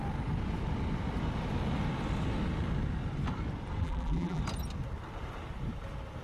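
Motor scooter running as it rides slowly across a forecourt, under a low rumble of wind buffeting the microphone. A couple of light clicks come about three and a half and four and a half seconds in, and the rumble eases near the end.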